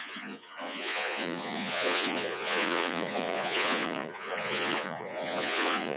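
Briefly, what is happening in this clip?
Legs wading through shin-deep floodwater.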